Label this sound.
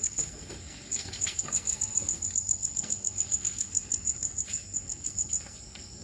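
insect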